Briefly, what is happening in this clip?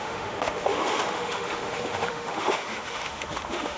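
Water splashing and sloshing as hands and legs in waders work in shallow water.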